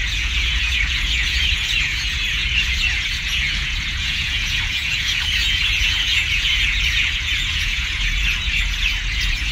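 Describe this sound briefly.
Rural outdoor ambience: a dense, steady chorus of high-pitched chirping, with a low rumble underneath.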